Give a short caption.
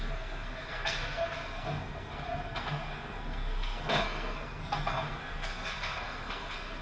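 Ice hockey play on a rink: skates scraping the ice and sharp clacks of sticks and puck.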